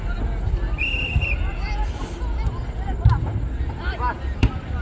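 A referee's whistle blows briefly about a second in. About two seconds later comes the sharp thud of a football struck for a free kick, and a second sharp knock follows about a second and a half after that. Near the end, players' voices break into loud shouting as the shot goes in.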